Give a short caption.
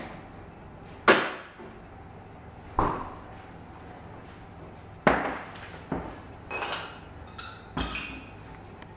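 Sharp knocks and clinks of tableware, about six strikes spread out with pauses between them. The later ones come in a quick cluster with a short, high metallic ringing.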